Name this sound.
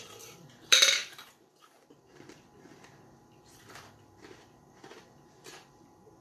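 ice cubes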